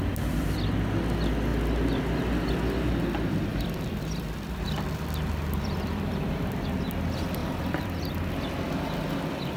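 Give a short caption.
Burning safety matches crackling, with many small sharp ticks and fizzes as match heads catch one after another along the chain. Under it runs a low steady rumble.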